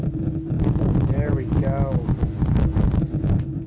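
Cell phone radio interference picked up by a vintage C1 Library of Congress cassette player, which is not properly EMI shielded. It comes out as a loud, rapid buzzing chatter full of pops that stops at the end.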